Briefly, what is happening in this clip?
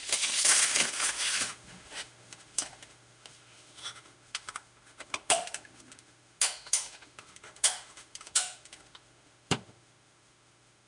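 Handling noises of a developed 120 roll-film strip and its plastic spool: scattered clicks, taps and rustles.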